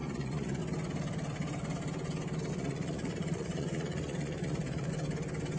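Vehicle engine running steadily with a deep, even hum, heard from inside the cab while driving.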